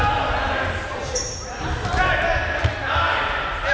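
Rubber dodgeballs thudding on a wooden gym floor amid players' voices, all echoing in the gymnasium, with one sharp hit a little under three seconds in.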